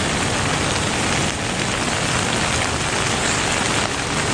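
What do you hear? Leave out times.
Steady rain falling, an even hiss, with a few faint high chirps over it.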